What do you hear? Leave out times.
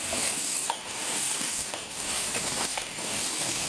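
Paper cup forming machine running.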